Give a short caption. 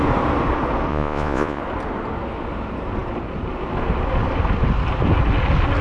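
Wind rushing over the microphone of a moving scooter, with the steady rush of car traffic on the road alongside.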